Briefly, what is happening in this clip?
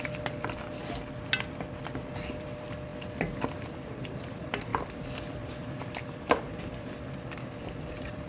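Wooden spoon stirring thick okra soup in an enamelled pot, knocking irregularly against the pot's side and bottom. A steady hum runs underneath.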